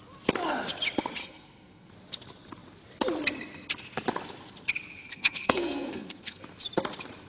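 A tennis rally on a hard court with the crowd hushed: a string of sharp racquet-on-ball strikes and bounces, some short high shoe squeaks, and a player's grunt that falls in pitch right after three of the strikes.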